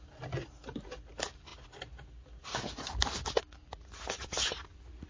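Plastic dashboard trim panel being pried and pushed loose by hand: scattered clicks and short scraping, rustling sounds as the panel and its clips work free, with a couple of longer scrapes in the middle.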